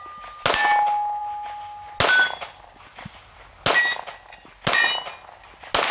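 Five 9mm pistol shots, unevenly spaced about a second or a second and a half apart. Each is followed by the ringing clang of a steel target being hit, and after the first the ring hangs on for more than a second.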